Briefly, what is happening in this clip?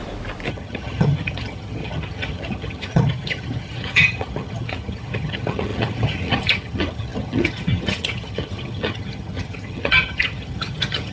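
Mealtime sounds at a table: chewing and eating with the hands, with scattered light clicks and knocks from plates and cutlery.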